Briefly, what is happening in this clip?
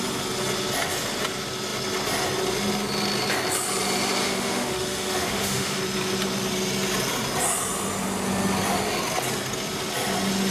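Benchtop drill press running steadily as it machines small brass hinge bodies.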